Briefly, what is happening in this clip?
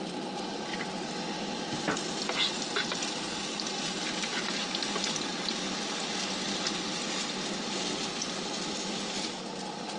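Pancakes sizzling in a frying pan on a camp stove.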